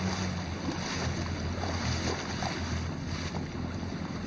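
Jet ski engine running at low speed with a steady low drone, under splashing water and wind buffeting the microphone.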